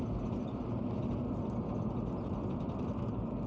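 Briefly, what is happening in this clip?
Steady engine and road noise of a moving car, heard inside its cabin: an even low rumble with no breaks.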